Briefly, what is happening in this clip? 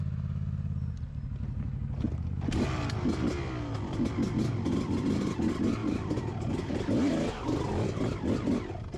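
Honda CR250R's two-stroke single-cylinder engine revving up and down as the dirt bike is ridden over rough trail, with the bike clattering over the rough ground. At times it drops to a steady idle.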